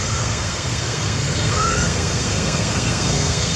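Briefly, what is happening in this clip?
Outdoor ambience: a steady low rumble.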